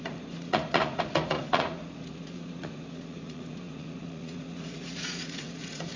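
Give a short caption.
Egg-soaked bread frying in butter in a pan, a steady sizzle.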